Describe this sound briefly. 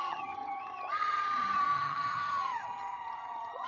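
Fight crowd cheering, with loud drawn-out high-pitched screams close by.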